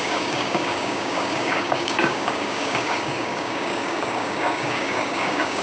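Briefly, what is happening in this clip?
Chopped garlic sizzling in hot melted butter in a frying pan as a spatula stirs it. A few sharp taps and scrapes of the spatula on the pan stand out.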